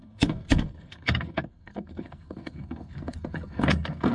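Hammer blows on a steel punch drive the pin out of a roller chain link, several sharp metallic strikes in the first second and a half. Then the chain links click and rattle as they are worked apart by hand on a steel plate.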